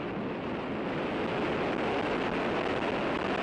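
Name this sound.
noise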